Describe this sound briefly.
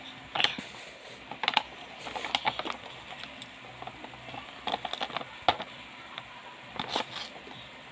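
A cardboard toy box with a clear plastic front being handled and opened by hand: irregular clicks, crackles and scrapes of the packaging.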